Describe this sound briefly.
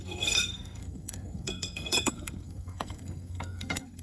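Cast-iron Dutch oven lids and a metal lid lifter clinking against the pots and the steel grate over a wood fire. It comes as a handful of separate clinks.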